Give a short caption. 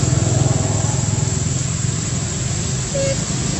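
Low, steady engine-like rumble of a motor vehicle running, with a few faint short chirps over it.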